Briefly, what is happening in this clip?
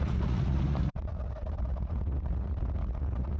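Chevrolet Silverado pickup's engine running as the truck moves off, a steady low drone with a few sharp ticks.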